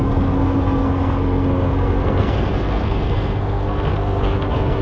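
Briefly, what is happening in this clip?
Off-road vehicle engine running steadily while driving across sand dunes, over a constant low rumble.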